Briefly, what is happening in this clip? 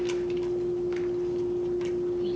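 Close-up eating sounds.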